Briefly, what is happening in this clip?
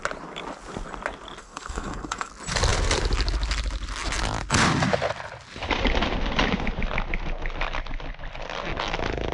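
Footsteps crashing through tall dry grass.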